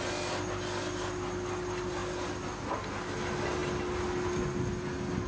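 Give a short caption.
Electric bench polishing machine running steadily, its motor and buffing wheel giving a constant hum with one held tone, as metal cartouche pieces are buffed to a shine against the wheel.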